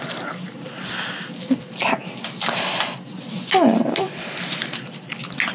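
Close-miked ASMR mouth sounds: scattered wet tongue clicks and smacks, coming irregularly with short gaps between them.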